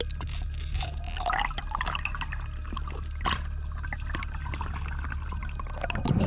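Underwater bubbling and gurgling with scattered clicks and crackles over a steady low hum, as heard through an action camera's housing; a louder gurgle of bubbles about five and a half seconds in.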